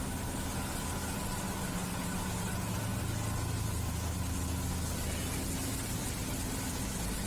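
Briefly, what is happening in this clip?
Steady machinery hum, engine-like and low.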